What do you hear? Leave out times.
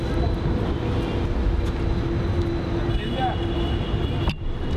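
Alexandria Ramleh-line electric tram moving off and rolling past close by: a steady low rumble.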